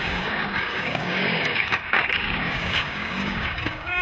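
Skateboard wheels rolling over the concrete of a skatepark bowl, a steady rumble that rises and falls in pitch with the skater's speed. A sharp clack about two seconds in, with a few lighter clicks.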